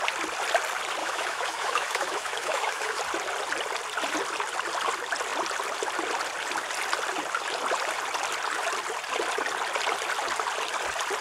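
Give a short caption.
Shallow stream water running over stones beside an edge of ice, a steady babble made of many small splashes and bubbles.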